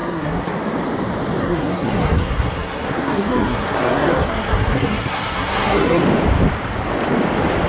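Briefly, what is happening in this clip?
Whitewater rapids rushing and splashing around a kayak, with wind buffeting the microphone.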